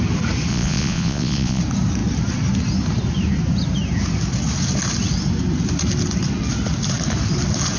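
Outdoor ambience: a steady low rumble with a few faint bird chirps, and short crackles of dry leaves as a baby macaque moves about on the leaf litter, several of them in the second half.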